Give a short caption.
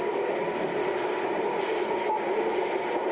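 Steady, dense din of sawmill log-handling machinery running: log conveyors and the Cambio 26-inch debarker, a clattering rumble that holds an even level throughout.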